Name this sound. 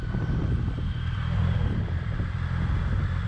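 motorcycle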